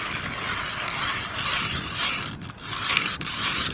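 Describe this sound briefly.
Hand-cranked ice auger boring a hole through river ice: a steady scraping of the blades shaving ice as it turns.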